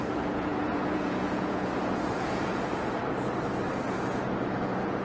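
Heavy-duty lathe running as it turns a large forged steel rotor shaft: a steady machine noise with a low hum.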